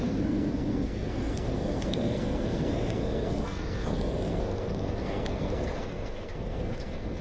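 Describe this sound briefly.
Wind buffeting the rider's microphone on a moving Yamaha Sniper 155 motorcycle, with its single-cylinder engine running at a steady cruising speed underneath as a thin, even drone.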